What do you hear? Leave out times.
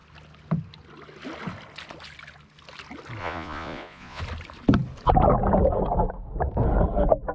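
Light splashing of water around a kayak.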